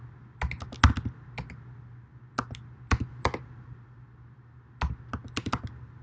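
Keystrokes on a computer keyboard, typed in a few short bursts of clicks with pauses between them.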